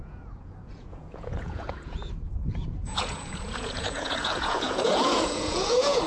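RC model catamaran's motor whining. It starts about halfway through and swoops up and down in pitch as the throttle is worked.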